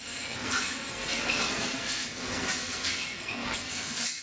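Double-stack container train's well cars rolling past on steel wheels: a steady rumble with clicks of wheels over the rails and a faint wheel squeal. The sound dips briefly near the end.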